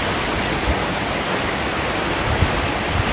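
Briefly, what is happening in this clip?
Heavy rain falling on wet pavement and puddles, a steady hiss.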